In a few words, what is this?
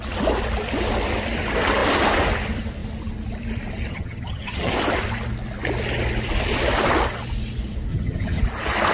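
sea waves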